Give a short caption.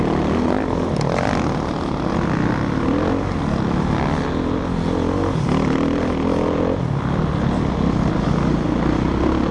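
Dirt bike engine running hard over rough ground, its pitch rising and falling with the throttle, heard close up from the bike itself, with other dirt bikes running around it.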